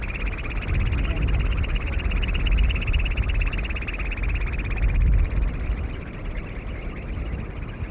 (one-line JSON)
{"title": "Wyspa Sobieszewska, Gdańsk, Poland - Gummy na wietrze", "date": "2015-04-29 10:22:00", "latitude": "54.36", "longitude": "18.84", "timezone": "Europe/Warsaw"}